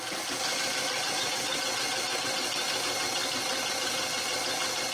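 Vintage Universal electric sewing machine running steadily, stitching through heavy camouflage fabric with a fast, even clatter of the needle.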